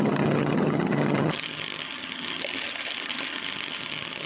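Loud rush of wind on the microphone and churning wake water from a speeding motorboat towing a tube. About one and a half seconds in it cuts abruptly to a quieter, steady wash of water noise.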